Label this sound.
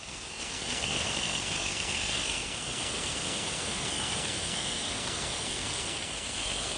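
angle grinder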